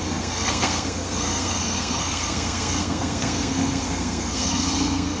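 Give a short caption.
Diesel engines of several hydraulic excavators running steadily under load while digging and loading soil.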